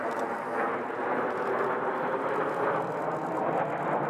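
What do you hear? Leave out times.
Jet noise from the Blue Impulse formation of Kawasaki T-4 trainers flying overhead, a continuous rushing sound with sweeping rises and falls in pitch as the aircraft pass.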